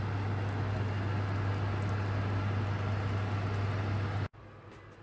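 Duck fat sizzling and spitting in a glass roasting dish inside a hot oven, over a steady low hum from the oven. The sound cuts off suddenly about four and a half seconds in, leaving something much quieter with a few light clicks.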